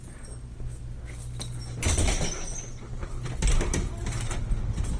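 Keys jangling and footsteps as someone walks through a doorway, with two louder knocks, about two seconds in and again near four seconds.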